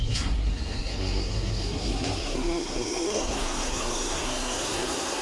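Jet engine spooling up: a heavy low rumble under a turbine whine that climbs slowly in pitch. There is a short sharp click just under half a second in.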